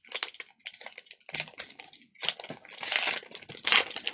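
Foil trading-card pack wrapper being torn open and crinkled by hand: a run of irregular crackles that grows denser and louder in the last second and a half.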